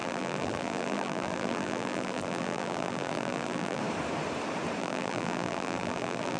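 Steady, even rush of water, unchanging throughout.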